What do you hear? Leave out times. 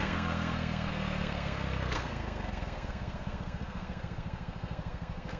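Honda Cross Cub's single-cylinder four-stroke engine running under way, with wind and road noise.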